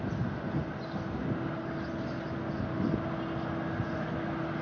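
Steady rumble of distant vehicles with a constant low hum that neither rises nor fades.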